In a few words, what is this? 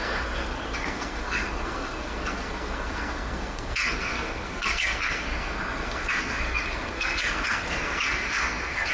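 bird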